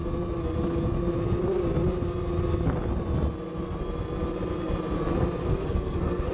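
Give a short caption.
Quadcopter drone's motors and propellers whining steadily in flight, heard up close, the pitch wavering slightly as the motors adjust. A rough low rumble runs underneath.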